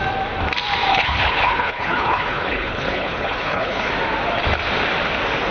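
Steady crowd noise in an ice hockey arena, with a few faint held tones in the first two seconds.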